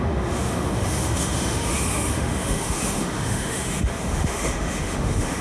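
Whine of a 1:18-scale RC crawler's small electric motor and gears, its pitch wavering up and down with the throttle as the truck climbs over rock, over a low rumble. Two short thumps stand out about two-thirds of the way through.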